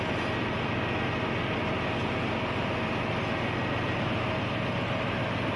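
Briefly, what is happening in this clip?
Ship's engine room machinery noise: the diesel generator sets and ventilation running as a loud, steady drone with a faint whine.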